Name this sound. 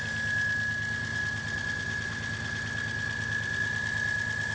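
car engine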